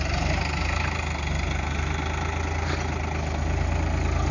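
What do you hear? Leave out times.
Sonalika tractor's diesel engine running steadily under load while pulling a disc harrow through the soil, with a deep low hum. It fades gradually as the tractor moves away.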